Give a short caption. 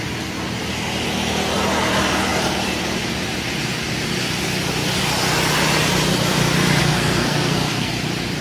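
Motor vehicles passing on a nearby road.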